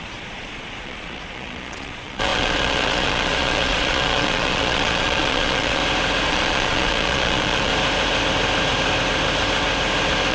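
Floodwater rushing across a road as a steady hiss. About two and a half seconds in it gives way abruptly to a louder, steady idling vehicle engine with a constant hum.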